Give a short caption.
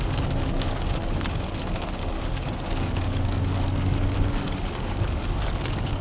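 Dodge Challenger R/T's 5.7-litre V8 heard from inside the cabin while driving, a steady low engine note whose pitch rises and falls a little, over the hiss of rain and tyres on a wet road.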